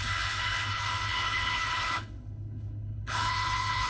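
Fanttik cordless electric screwdriver running in reverse at its highest setting, a steady high whine. It runs for about two seconds, stops for about a second, then runs again.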